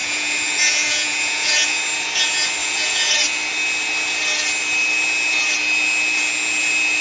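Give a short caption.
Handheld rotary tool with a small sanding drum running at high speed, a steady whine with a gritty rasping as the drum rubs along the edges of a Kydex knife sheath, smoothing the inside edge of its top.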